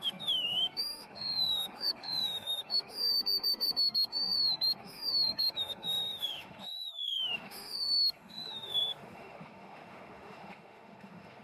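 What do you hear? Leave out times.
Golden-bellied gerygone singing.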